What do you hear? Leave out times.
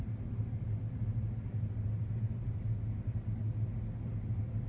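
John Deere S670 combine running steadily under load while cutting wheat, heard from inside the cab: a constant low rumble with a faint steady hum above it.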